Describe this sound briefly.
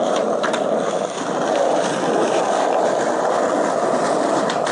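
Skateboard wheels rolling over rough asphalt: a steady, loud rumble with a few light clicks.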